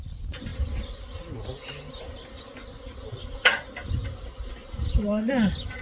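Honeybees buzzing at the entrance of a wooden hive box, a steady hum as they come and go, with a sharp click a little before the middle.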